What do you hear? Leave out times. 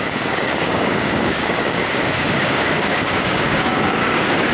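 A pack of racing karts' two-stroke engines buzzing and revving together on the circuit, a dense steady drone with engine notes rising and falling in pitch.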